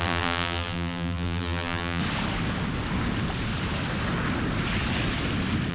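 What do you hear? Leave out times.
Strong wind buffeting the microphone, steady and heavy in the lows, over small waves washing onto a sandy shore.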